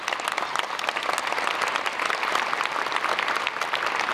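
A large audience applauding: many people clapping together, a dense, steady patter of claps.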